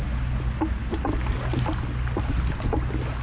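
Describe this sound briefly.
Kayak paddle strokes: the blades dipping and splashing in calm water.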